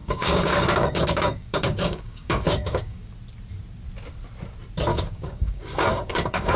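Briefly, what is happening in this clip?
Small hard items such as plastic tubs and bottles clattering and clinking together as they are rummaged through and put into a drawer, in three bouts of handling.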